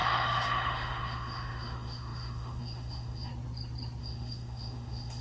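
A long breathy exhale fading out over the first second or so, then faint high chirps, evenly spaced at about four a second, over a low steady hum.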